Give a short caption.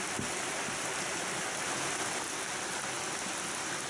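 Steady rain falling.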